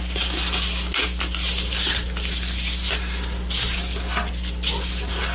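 A sheet of printer paper rustling and crinkling faintly as it is folded and creased by hand, with scattered small crackles and one sharper crackle about a second in.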